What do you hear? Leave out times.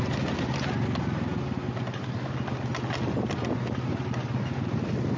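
Motorcycle engine running steadily while it is ridden over a rough, unpaved construction road, with scattered knocks and rattles from the bumps.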